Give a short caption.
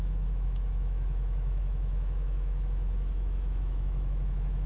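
Freightliner semi truck's diesel engine and road noise heard inside the cab: a steady low drone while rolling in slow traffic.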